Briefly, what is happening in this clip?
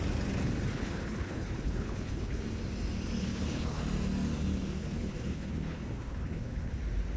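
Roadside street traffic rumbling.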